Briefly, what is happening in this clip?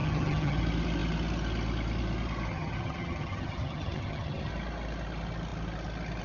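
Engine of a long wooden passenger boat running steadily as it motors past, a low hum that slowly fades as the boat moves away.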